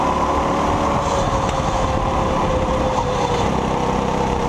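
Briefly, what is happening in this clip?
Go-kart engine running at speed, heard from on board the kart. Its pitch rises and falls slowly as the throttle is worked through the corners.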